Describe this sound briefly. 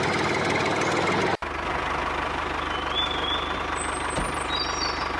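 A tractor engine running steadily.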